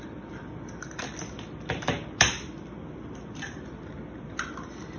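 Eggs being cracked into a mixing bowl: a handful of short, sharp taps and clicks of eggshell, the loudest about halfway through, and the crackle of a shell being pulled apart.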